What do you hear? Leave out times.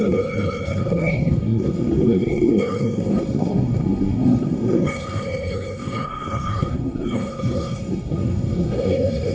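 Freight train of enclosed double-deck car-transporter wagons rolling past with a steady rumble, its wheels squealing on the rails in several high tones that come and go.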